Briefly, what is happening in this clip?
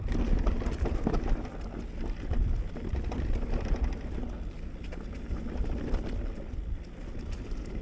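Mountain bike riding on a dirt trail: tyres rolling over dirt with many small rattles and clicks from the bike, and wind rumble on the microphone.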